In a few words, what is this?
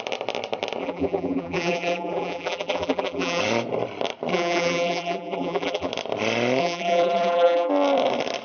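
car exhaust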